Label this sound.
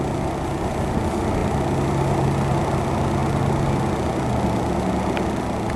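boat engine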